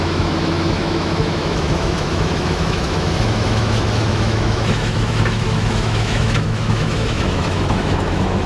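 Wirtgen WR 250 pavement recycler working: its diesel engine runs steadily under load while the milling drum grinds up the asphalt and base for full-depth reclamation. The result is a loud, continuous engine drone beneath a gritty crushing noise.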